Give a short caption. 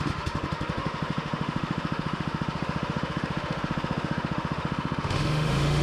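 DuroMax 7 hp single-cylinder gas engine on a bandsaw mill running.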